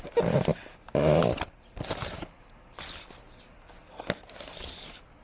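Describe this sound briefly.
Cardboard packaging being handled: small paper boxes knocked together and set down on a hard table, and a shipping carton slit and scraped with a utility-knife blade. It comes as irregular knocks, rustles and scrapes.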